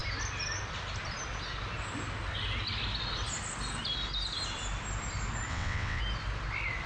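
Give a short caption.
A chorus of many woodland songbirds singing at once, overlapping high chirps and phrases, loud throughout.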